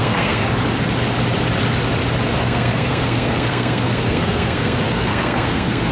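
Hot tub jets running: aerated water churning steadily, with a steady low hum underneath.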